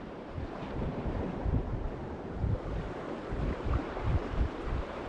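Sea waves washing on the shore, with wind buffeting the microphone in irregular low rumbles.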